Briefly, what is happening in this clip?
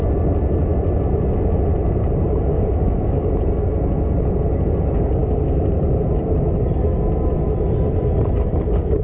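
Wind buffeting an action camera's microphone while riding, a steady low rumble.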